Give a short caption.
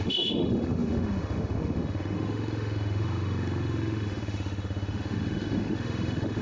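Motorcycle engine running steadily under way.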